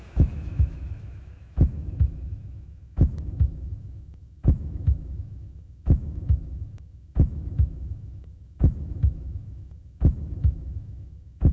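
Soundtrack pulse like a slow heartbeat: a deep thump about every one and a half seconds, each followed by a softer second beat, over a low hum.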